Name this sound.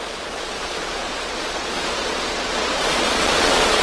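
hiss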